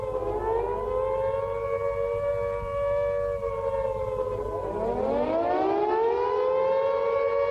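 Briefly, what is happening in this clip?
Air-raid siren wailing with two close tones.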